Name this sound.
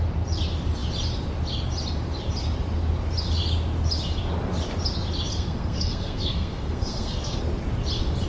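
bird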